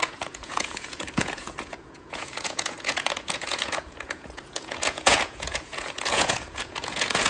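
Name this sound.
paper bag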